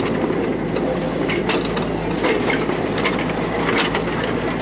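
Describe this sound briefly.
A 15-inch gauge miniature railway train's carriages running along the track: a steady rumble of wheels on rail with frequent irregular clicks and clatter, over a continuous low hum.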